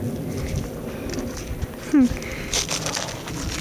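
Soft rustling and scuffing of a dog's steps through dry brush and dirt, with a few sharper scuffs past the middle. A person gives a brief 'hmm' about halfway through.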